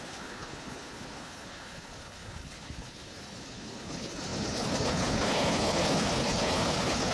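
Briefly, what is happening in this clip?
Sea surf breaking on a sand and shingle beach.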